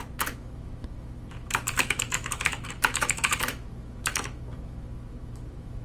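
Computer keyboard keys clicking as someone types, in several quick bursts of keystrokes, the last couple about four seconds in.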